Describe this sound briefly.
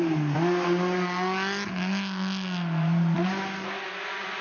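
Honda Civic N3 rally car's four-cylinder engine at full stage pace, its pitch climbing and dropping again and again through gear changes and braking for bends.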